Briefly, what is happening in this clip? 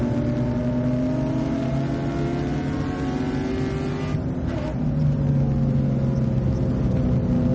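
Race car engine heard from inside the cabin under hard acceleration, its pitch climbing steadily.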